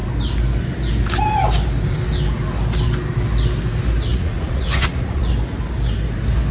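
A bird calling over and over: short, high notes that fall in pitch, evenly about twice a second. A single sharp click comes about four and a half seconds in.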